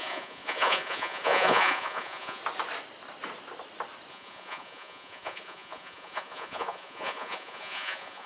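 Handling of electrical plugs and cords at a plastic extension-cord reel: plugs being pushed into its outlets, with scattered light clicks and knocks and a louder clatter about one and a half seconds in.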